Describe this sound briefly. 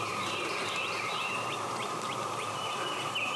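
Woodland ambience.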